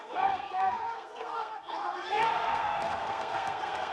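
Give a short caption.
Crowd of spectators shouting and yelling over one another around a fight.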